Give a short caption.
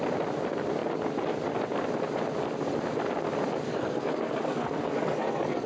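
Wind buffeting the microphone on a moving tow boat, over a steady rush of wake water and the boat's engine.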